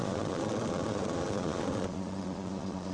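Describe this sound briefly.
Cirrus SR22's six-cylinder piston engine and propeller droning steadily, heard inside the cabin.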